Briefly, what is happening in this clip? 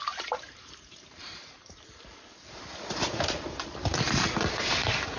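Lake trout being released in an ice-fishing hole: water sloshing and dripping as the fish is held and lowered into the hole.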